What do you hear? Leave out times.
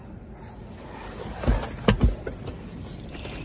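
Large mastiff dogs clambering about the seats of an SUV: a run of about six thumps and knocks from paws and bodies against the seats and a plastic bucket.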